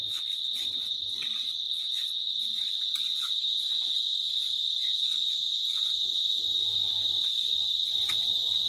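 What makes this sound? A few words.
insect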